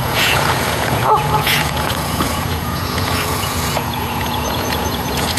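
Two short honking animal calls: a louder one right at the start and a shorter one about a second in, over a faint background.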